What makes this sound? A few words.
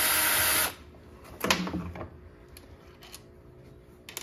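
drill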